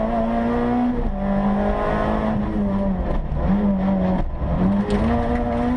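Rally car engine heard from inside the cabin, pulling hard under acceleration. Its note climbs, then drops sharply at each gear change, about three times.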